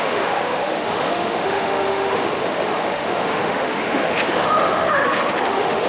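Steady hiss of a large indoor shopping-mall atrium, with faint distant voices and a few light clicks in the second half.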